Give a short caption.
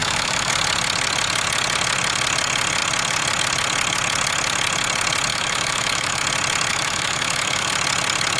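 International DT466 turbo diesel idling with its valve cover off.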